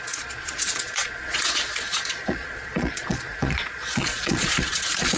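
Newspaper packing crinkling and rustling in short, irregular crackles as hands tug at it, busiest in the second half.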